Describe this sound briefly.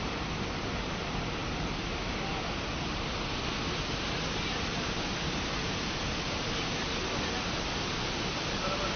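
Steady rushing of water cascading through a forced-draught cooling tower's fill.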